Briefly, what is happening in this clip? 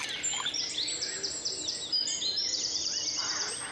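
Small birds chirping and singing in short, rapidly repeated phrases.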